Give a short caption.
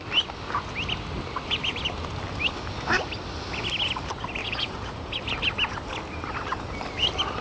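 A brood of hungry ducklings peeping continuously while feeding, many short high-pitched peeps overlapping in quick succession. A few sharp clicks stand out now and then.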